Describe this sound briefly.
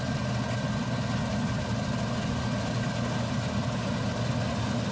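Claas Lexion 750 combine harvester running under load while cutting wheat: a steady engine-and-machinery drone with several constant tones.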